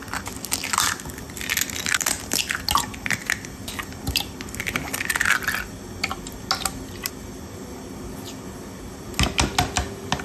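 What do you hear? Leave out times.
Kitchen prep handling sounds: scattered clicks, taps and scrapes of utensils and containers.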